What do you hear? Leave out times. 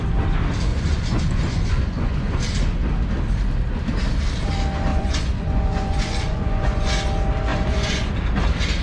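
Freight cars of a long Norfolk Southern manifest train rolling past in a steady rumble, the wheels clacking over rail joints.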